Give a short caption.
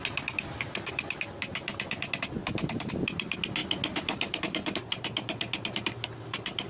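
A steel wood chisel is struck in quick runs of sharp taps as it cuts into a block of wood.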